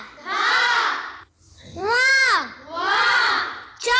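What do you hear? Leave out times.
A young girl calling out Hindi consonants one by one, three letters in all, each called syllable answered straight away by a chorus of children's voices repeating it.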